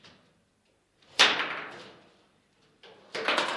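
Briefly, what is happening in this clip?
Table football in play: irregular sharp knocks as the ball is struck by the plastic figures on the rods and bangs against the table.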